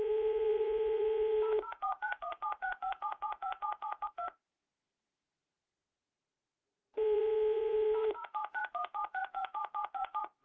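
Telephone automatic redial, heard twice: a steady dial tone for about two seconds, then a quick string of a dozen or so DTMF touch-tone beeps, about five a second, as the number is dialed. After a silent pause of a few seconds the same sequence starts again.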